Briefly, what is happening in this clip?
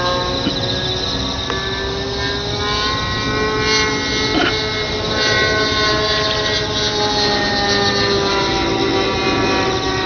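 RC model airplane engine, fed by an onboard fuel pump, running at speed in flight. Its whine slowly rises and falls in pitch as the plane moves around the sky.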